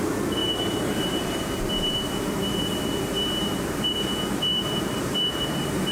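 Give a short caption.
Crankshaft balancing machine spinning an engine crankshaft on a measurement run, a steady mechanical running noise.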